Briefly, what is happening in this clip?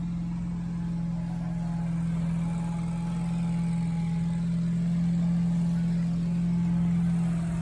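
A motor running steadily with a constant low drone, unchanged in pitch and level throughout.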